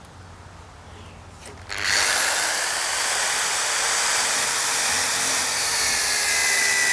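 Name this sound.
power drill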